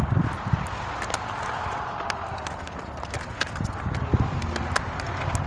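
Crinkling and clicking of a plastic kite wrapper being handled and opened, many small sharp crackles, over low rumbling gusts of wind on the microphone.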